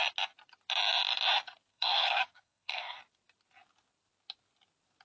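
The ridged plastic handwheel of a handheld mini sewing machine being turned by hand: four creaking, scraping bursts, the longest about a second, then a few small clicks.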